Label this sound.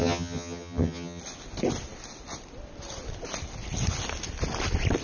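footsteps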